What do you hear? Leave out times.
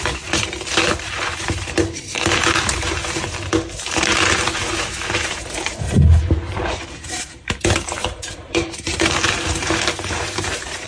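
Hands crushing and crumbling reformed gym chalk into powder.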